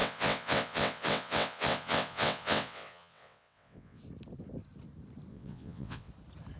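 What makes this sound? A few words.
rifle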